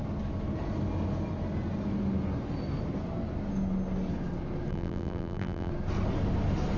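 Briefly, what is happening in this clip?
Inside a Scania OmniCity bus on the move: a steady engine and road rumble whose pitch shifts a little as the bus speeds up and slows, with scattered clicks and rattles from the body and fittings.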